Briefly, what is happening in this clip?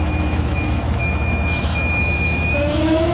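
Train wheels squealing against the rails.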